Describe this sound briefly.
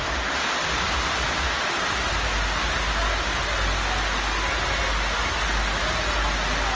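Heavy rain falling, a steady hiss.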